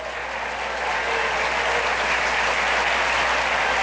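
Congregation applauding, the clapping growing steadily louder.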